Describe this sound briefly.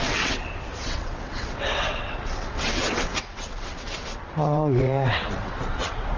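Scattered rustling and light clicks.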